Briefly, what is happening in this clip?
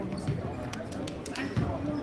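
Teams slapping and clasping hands in a post-game handshake line: many irregular hand slaps and low thuds over the chatter of several voices.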